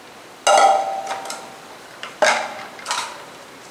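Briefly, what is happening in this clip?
Wooden spoon scraping and knocking against an aluminium pot while thick, creamy fruit sweet is spooned out into a glass bowl. It is a run of irregular scrapes and knocks, some with a short metallic ring.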